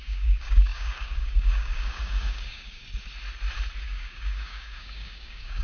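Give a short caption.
Skis turning down a groomed piste, the edges hissing and scraping over the snow in waves with each turn, under heavy wind rumble on the action camera's microphone.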